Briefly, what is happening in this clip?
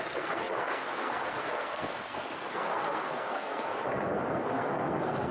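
Thunderstorm.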